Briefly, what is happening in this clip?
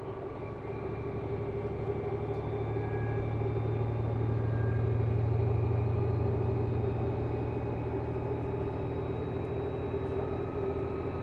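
KiHa 11-100 diesel-hydraulic railcar running between stations, heard from inside the cabin.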